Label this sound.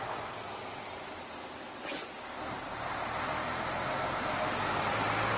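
truck engine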